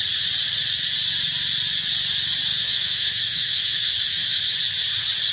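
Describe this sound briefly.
A chorus of cicadas, a steady high-pitched drone with a fast pulse to it that does not change.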